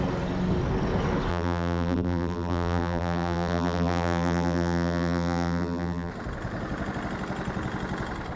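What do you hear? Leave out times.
Makita push lawn mower's 140cc engine running steadily.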